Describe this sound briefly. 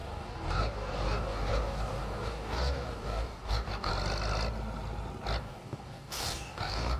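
Diesel engine of a John Deere compact track loader running steadily under work.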